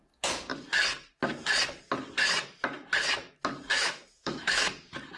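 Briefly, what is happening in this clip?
Hand woodworking with no power tools.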